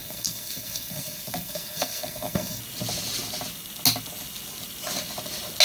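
Fingers handling the small metal and plastic parts of an angled 13-pin GK connector: faint scraping and small clicks throughout, a sharp click about four seconds in and a louder metallic click near the end.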